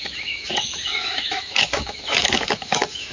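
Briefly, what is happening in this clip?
Forest ambience.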